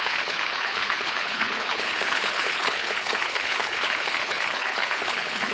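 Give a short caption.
Studio audience applauding after a sung number, in an old radio broadcast recording.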